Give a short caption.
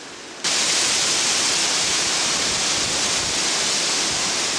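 Hurricane Sandy's storm wind rushing through trees and buffeting the microphone.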